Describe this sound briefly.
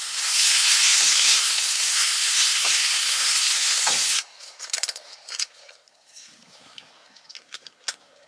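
Chicken and broccoli sizzling in a frying pan.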